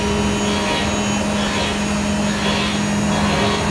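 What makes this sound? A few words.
TV lift motor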